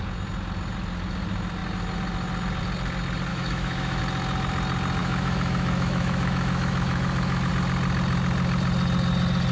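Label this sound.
diesel engine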